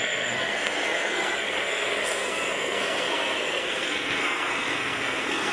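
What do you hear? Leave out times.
Steady mechanical whirring hum, with faint slow rises and falls in pitch, from radio-controlled model vehicles' electric motors running.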